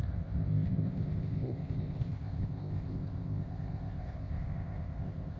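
A car engine idling, a steady low rumble.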